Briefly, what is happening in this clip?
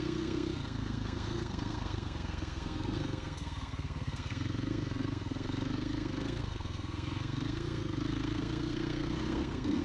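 Husqvarna FE 501 enduro motorcycle's single-cylinder four-stroke engine running while riding, its revs rising and falling with throttle and gear changes.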